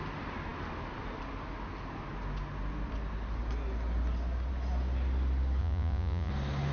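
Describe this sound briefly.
Road traffic passing on a city street beside the sidewalk.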